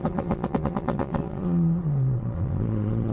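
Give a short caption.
Turbocharged Honda K24 engine in a Subaru Impreza revving.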